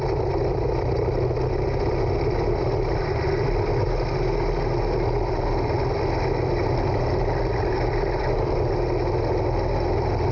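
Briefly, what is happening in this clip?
Racing kart engine running at speed, heard from a camera mounted on the kart itself, its note fairly steady with no pauses.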